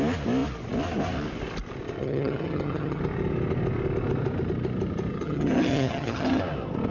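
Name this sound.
dirt bike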